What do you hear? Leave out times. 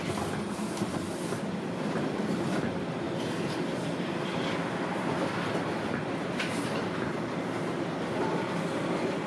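TTC Toronto Rocket subway train running at speed on surface track, heard from inside the car: a steady rumble and motor hum, with irregular clicks and clacks of the wheels on the rails.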